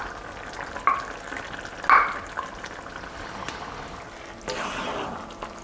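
A wooden spoon scraping and knocking against a small glass of tomato paste, a few sharp knocks with the loudest about one and a half seconds in. Then the spoon stirring the tomato meat sauce in a cast-iron casserole.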